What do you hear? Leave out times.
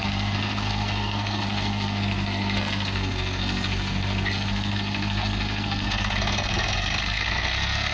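Tractor diesel engine running steadily.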